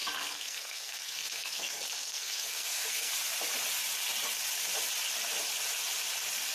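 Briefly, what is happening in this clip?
Sliced onions sizzling as they fry in hot ghee in a large aluminium pot, with a steel slotted spatula scraping and clicking against the pot as they are stirred.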